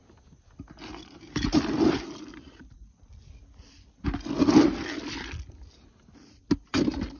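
Grain feed pellets scooped and poured out of a plastic bucket onto the ground, in two pours of about a second each, with a short knock near the end.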